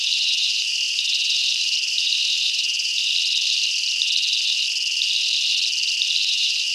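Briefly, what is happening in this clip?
Insect chorus.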